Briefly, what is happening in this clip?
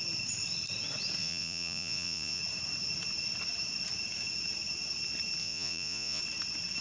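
Steady, high-pitched drone of insects in the surrounding forest, holding two even pitches, with a few faint clicks.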